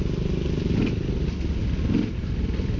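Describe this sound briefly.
Motorcycle engine heard from on board as the bike is ridden, the revs rising and falling with the throttle, over steady road and wind noise.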